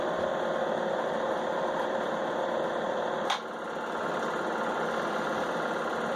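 Film projector running with a steady mechanical whirr, with one sharp click about three and a half seconds in.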